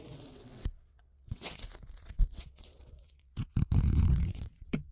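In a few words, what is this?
handling noise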